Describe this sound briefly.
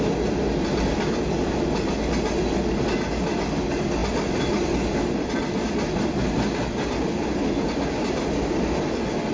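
Norfolk Southern freight train passing close by.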